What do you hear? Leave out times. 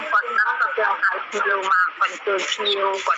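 Speech only: a person talking in Khmer without pause.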